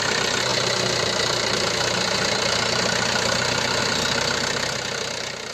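Tractor engine idling steadily, fading out over the last second or so.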